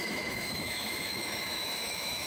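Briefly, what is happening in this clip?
A Rhaetian Railway Ge 4/4 II electric locomotive hauling Glacier Express coaches passes close by on the adjacent track.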